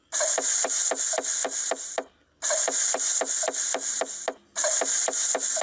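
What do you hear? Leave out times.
Knife chopping rapidly on a wooden cutting board.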